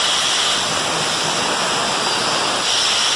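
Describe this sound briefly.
Angle grinder with a cutting disc cutting through perforated sheet metal from a washing-machine spin drum.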